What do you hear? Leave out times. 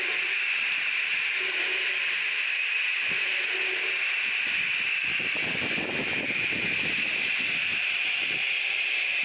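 DeWalt radial arm saw running at full speed with a steady high whine and hiss from its motor and blade, while the blade is pulled through boards in a crosscut.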